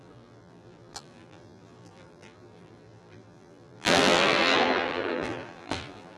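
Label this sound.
gunfire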